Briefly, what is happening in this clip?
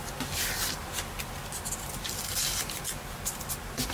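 Carbon-fibre-pattern vinyl film and plastic wrap rustling and rubbing as the sheet is handled and smoothed down on a tabletop. The rustle comes in several spells, with light clicks and taps between them.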